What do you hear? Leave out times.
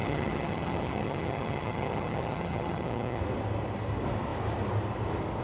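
JR East E721-series electric multiple unit pulling out of a station.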